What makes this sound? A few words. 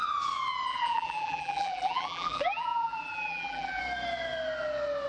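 siren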